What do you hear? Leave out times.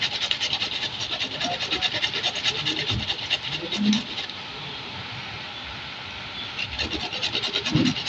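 Carrot being grated on a metal hand grater.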